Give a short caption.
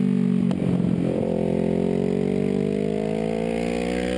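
Sport motorcycle engine under way, heard from the rider's own bike, its pitch climbing under throttle and falling back again and again, with sudden drops at shifts or on closing the throttle for the bends. Wind and road noise run under it.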